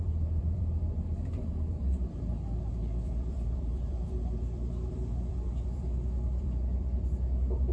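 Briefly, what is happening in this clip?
Low, steady rumble of a passenger train heard from inside the carriage as it pulls out of a station and gathers speed, with a few light clicks from the running gear.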